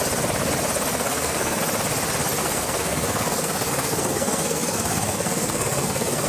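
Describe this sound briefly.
Sikorsky H-60 Seahawk navy helicopter running: a steady, loud rush of rotor and turbine engine noise.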